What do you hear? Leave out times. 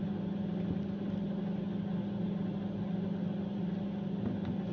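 Steady mechanical hum with a strong constant low drone, unchanging throughout, with a few faint clicks.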